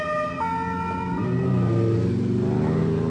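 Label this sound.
siren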